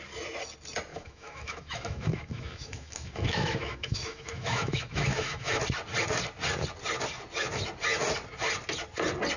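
BMW X5 rear subframe being levered back and forth in its torn rubber subframe bushing: irregular scraping, rubbing and knocks as it shifts. The sound is a sign of excessive play from a broken-down bushing.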